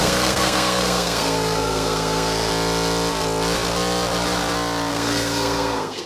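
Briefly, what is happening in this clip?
Car engine revved in quick blips.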